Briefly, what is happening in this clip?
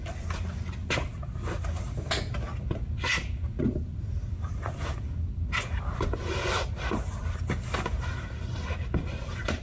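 Rubber boots stepping and scuffing on a concrete floor, with scattered soft knocks and rustles as the boots are shifted and handled, over a steady low hum.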